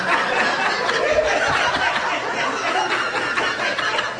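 A crowd laughing and chuckling, with chatter mixed in, echoing in a large hall.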